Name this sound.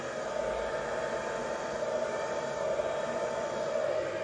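hair dryer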